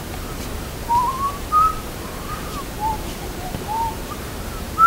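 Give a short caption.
A person whistling a slow, wandering tune of short notes that slide up and down in pitch.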